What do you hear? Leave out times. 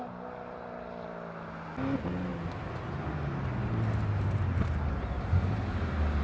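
High-performance sports car engines accelerating hard one after another, the pitch climbing steeply and dropping back at each gear shift.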